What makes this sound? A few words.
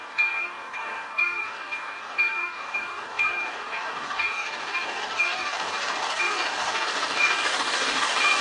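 crossing bell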